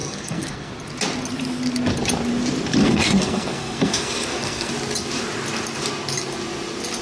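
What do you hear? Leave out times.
Inside a DVG light-rail car.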